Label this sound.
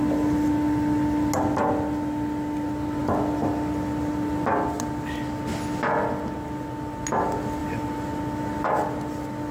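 glass jars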